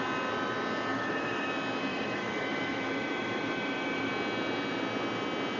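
Takisawa TC-4 CNC lathe running: a steady machine noise carrying several fixed high whining tones, unchanged throughout.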